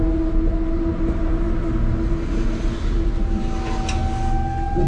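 Elevator car running: a steady low rumble under a constant hum, with the hum's pitch shifting slightly about three seconds in. A single thump comes near the end.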